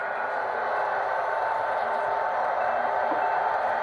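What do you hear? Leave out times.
Steady engine drone from a sound-equipped HO-scale KCS diesel locomotive's small onboard speaker, with a steady whine-like tone over it, as the model locomotives run; indistinct voices sit faintly behind it.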